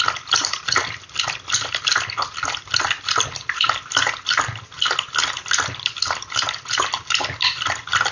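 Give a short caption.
Shiba Inu lapping water from a stainless steel bowl.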